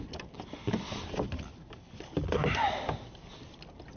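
Irregular knocks and clatters of gear being handled against a fishing kayak, several sharp hits over about three and a half seconds, then quieter.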